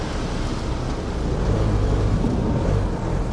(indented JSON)
{
  "title": "Dresden Fährstelle Kleinzschachwitz, Dresden, Deutschland - Car and passenger ferry Pillnitz",
  "date": "2013-08-07 16:02:00",
  "description": "Car and passenger ferry Pillnitz\nwith Olympus L11 recorded",
  "latitude": "51.01",
  "longitude": "13.86",
  "altitude": "109",
  "timezone": "Europe/Berlin"
}